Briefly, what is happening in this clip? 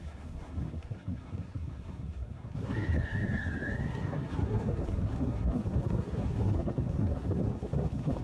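Dog sled running over a packed snow trail behind a husky team: a steady scraping, rumbling hiss from the runners, with wind on the microphone.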